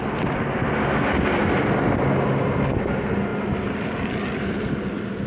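A rush of noise that swells to a peak about one and a half seconds in and then eases off, with a few soft clicks and a faint low hum underneath.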